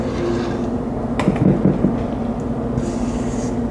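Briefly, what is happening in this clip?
Spatula and mixing bowl knocking and scraping as thick brownie batter is scraped into a glass baking dish.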